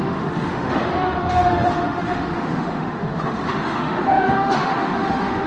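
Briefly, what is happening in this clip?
Ice hockey game noise.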